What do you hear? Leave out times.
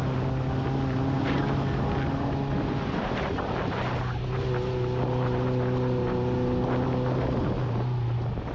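Engine of a side-by-side off-road vehicle driving along a dirt trail, its note holding level with a few shifts in pitch.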